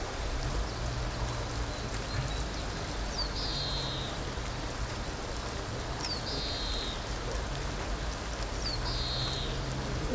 all the mornings of the ... - mar 10 2013 sun
Maribor, Slovenia, 10 March 2013